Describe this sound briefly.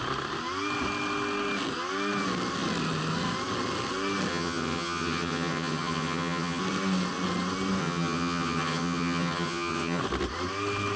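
John Deere E120 riding lawn mower's engine running steadily under load.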